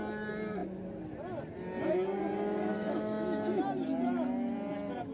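Cattle mooing: several long drawn-out calls, one after another and overlapping, among a pen full of cattle.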